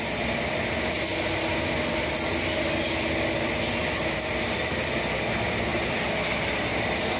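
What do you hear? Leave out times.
High-pressure water jet hissing against a motorcycle's wheel and bodywork, over the steady hum of the washer's motor pump.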